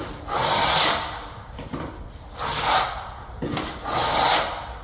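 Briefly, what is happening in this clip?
Steel plastering trowel drawn along a wall-to-ceiling corner, spreading stiffly mixed powdered filler over mesh tape.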